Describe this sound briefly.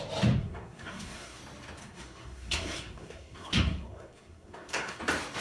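Sheets of moisture-resistant gypsum plasterboard being handled and pushed up against the metal ceiling frame.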